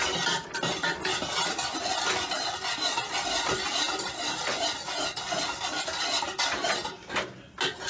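A metal spoon stirring liquid in an enamel pot, scraping and clinking against the pot's sides and bottom as sugar is dissolved into the bloodworm mix. The stirring eases off near the end, followed by a couple of clinks.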